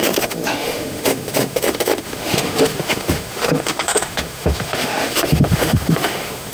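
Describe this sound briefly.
Scattered knocks, taps and scrapes as a person shifts about on hands and knees on wooden attic boards and marks the studs by hand.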